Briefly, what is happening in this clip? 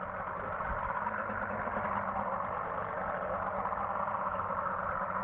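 Steady motor drone heard underwater, muffled through the camera's housing.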